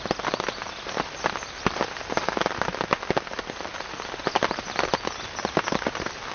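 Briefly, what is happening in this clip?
Rain hitting the fabric of a pop-up ground blind, heard from inside.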